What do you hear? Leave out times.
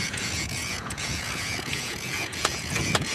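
Fishing reel on a heavy paddlefish snagging rod being cranked against a hooked fish, its mechanism creaking and ticking.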